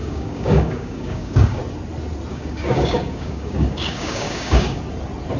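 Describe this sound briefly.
Eating sounds at a table: soba noodles being eaten, with chopsticks and dishes knocking against the soba boxes and trays. The knocks come one at a time.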